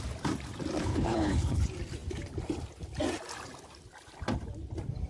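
Shallow river water sloshing and splashing around a person wading at the bank, with handling noises and a sharp knock a little after three-quarters of the way through.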